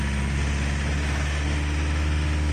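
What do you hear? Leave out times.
Tourist road train's engine running as it tows its carriages along a street, heard from on board; its pitch rises and falls repeatedly as it speeds up and slows down.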